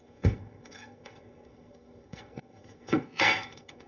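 A few short knocks and handling noises as an upturned cup packed with meat-and-potato filling is set down and pressed onto dough on a baking tray; the loudest knock comes about three and a half seconds in.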